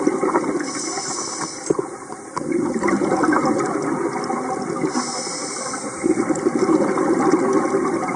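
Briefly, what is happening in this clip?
Scuba diver breathing through a regulator underwater. Each inhale is a short hiss and each exhale a longer bubbling rumble.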